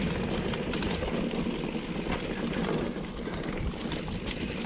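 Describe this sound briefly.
Mountain bike riding down a rough trail: steady tyre noise with the bike rattling and a constant run of small knocks.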